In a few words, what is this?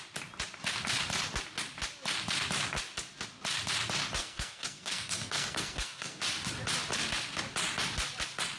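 whip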